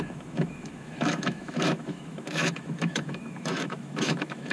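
Hand socket ratchet clicking in short, repeated strokes, about two a second, as a bolt is worked loose. It is a cheap ratchet that the owner says has about had it.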